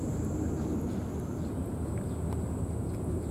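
Steady low outdoor rumble, with faint small clicks scattered through it from a cat chewing and licking food out of a tray.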